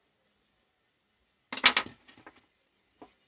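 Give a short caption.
Side-cutter pliers snipping into a fabric-covered hair-dryer power cable, with small clicks of tools and wire being handled in between; a handful of sharp snaps.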